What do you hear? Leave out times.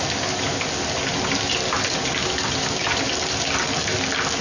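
Shrimp tempura deep-frying in a shallow pan of hot oil: a steady sizzle.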